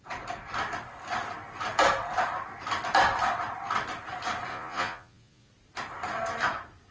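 Battery-powered interactive cat toy running: its small motor whirs and clicks as the lure moves around inside the plastic housing, stopping dead twice, with sharp clicks of kittens' paws striking the plastic.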